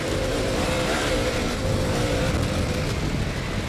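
Jeep Wrangler JL Rubicon and Harley-Davidson Pan America 1250 motorcycle accelerating hard side by side across loose sand in a drag race. An engine holds a steady high note under a dense rushing noise.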